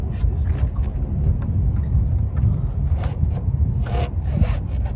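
Plastic air intake duct rubbing and scraping against the engine parts as it is pushed and twisted into place by hand, in irregular scuffs over a steady low rumble.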